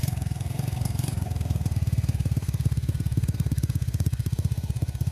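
SYM 110 single-cylinder four-stroke motorcycle engine running steadily, heard close to the muffler outlet as a quick, even train of exhaust pulses. The engine is burning oil and smoking, which the mechanic expects to cure with new piston rings and valve seals.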